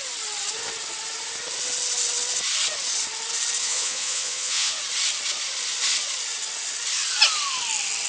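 A 4.5-inch Porter-Cable angle grinder with a coarse grinding disc grinding down a weld on quarter-inch steel plate: a steady motor whine under a hiss of grinding, the pitch dipping briefly each time the disc is pressed into the metal. Near the end the motor pitch falls away.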